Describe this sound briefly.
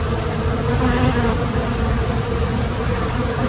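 Honeybees buzzing steadily as they forage on ivy blossom, a constant wingbeat hum.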